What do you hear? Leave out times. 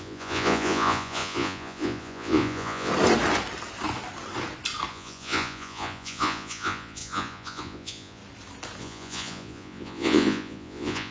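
Ice being crunched while eaten. First comes loud, dense crunching of shaved ice taken from a clear balloon-ice ball.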